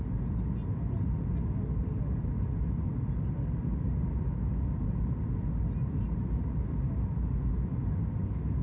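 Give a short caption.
Steady, loud low noise of an airliner's engines and airflow as heard inside the cabin on descent, with a thin steady whine above it.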